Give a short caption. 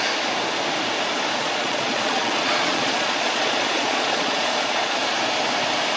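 Wind buffeting the microphone.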